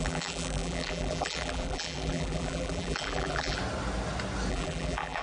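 Tableware and small bottles handled at a table during a meal: about ten scattered light clicks and clinks over a steady low hum.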